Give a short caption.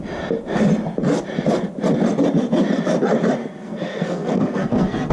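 A farrier's steel hoof rasp filing a horse's hoof wall in rapid back-and-forth strokes. The strokes run on with only brief let-ups, as the hoof is dressed back and the toe rolled for breakover.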